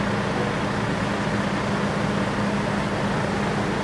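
Fire engines running steadily while they pump water to hoses and an aerial ladder nozzle: a loud, even rush with a constant hum underneath.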